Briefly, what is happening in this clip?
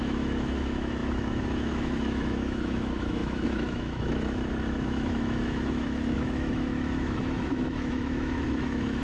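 KTM dirt bike engine running steadily under way, its pitch rising and falling a little as the throttle is worked.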